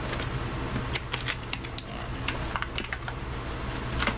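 Tightly sealed packaging being handled and worked open by hand: a scatter of short, sharp clicks and crackles over a steady low hum.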